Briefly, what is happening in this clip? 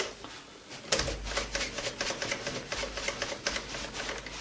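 Mini lathe carriage being hand-cranked toward the chuck: a run of small irregular mechanical clicks and rattles.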